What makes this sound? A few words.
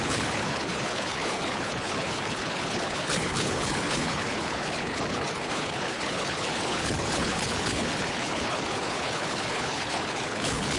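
deck gun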